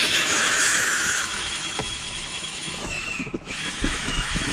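Thermite charge of a CAD (exothermic) weld burning in its graphite mold: a loud hissing rush as the charge flares, fading over a few seconds into crackling. It cuts off suddenly near the end.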